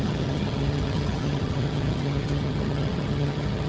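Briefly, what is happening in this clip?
Iveco Crossway bus's diesel engine running while the bus is under way, with a steady whine that slowly falls in pitch.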